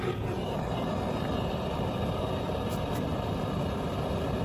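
Hose-fed gas torch burning under a steel pan of acid, a steady rushing flame noise.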